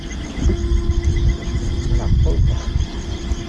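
Insects chirping in rapid, evenly pulsed trills at several pitches, with a steady low hum coming in about half a second in and a low rumble underneath.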